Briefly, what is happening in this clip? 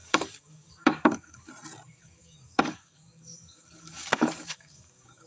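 Irregular sharp taps and cracks of dry sticks and palm fronds being handled and knocked together by a small child, about eight in all.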